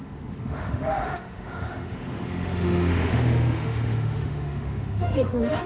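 A motor vehicle passing: a low engine rumble builds to its loudest about midway and eases off near the end. Faint voices come in briefly about half a second in.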